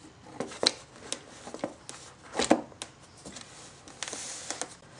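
Handling noise from a Victor two-spring wind-up phonograph motor being turned and shifted on its motor board by gloved hands: a string of scattered light metal knocks and clinks, the loudest a little before halfway.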